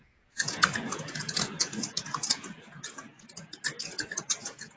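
Typing on a computer keyboard: a rapid run of keystrokes that starts about half a second in.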